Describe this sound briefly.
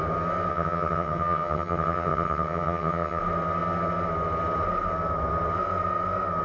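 Blade 350 QX quadcopter's brushless motors and propellers whining steadily, one high tone wavering slightly in pitch over a lower hum, heard through the GoPro mounted on the drone.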